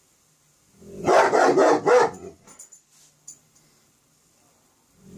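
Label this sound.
dog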